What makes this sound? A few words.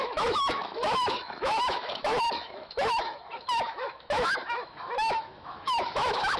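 dog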